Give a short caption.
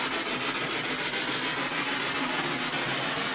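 Spirit box hissing with radio static, chopped by a fast, even stepping as it sweeps through stations.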